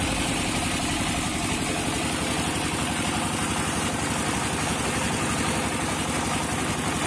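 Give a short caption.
Single-cylinder 'shallow machine' diesel engine running steadily, driving a screw-type mustard oil expeller.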